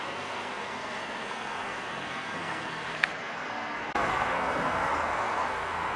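Steady street traffic noise from a busy city road. There is a short click a little before halfway, then the noise jumps suddenly louder and takes on a low rumble.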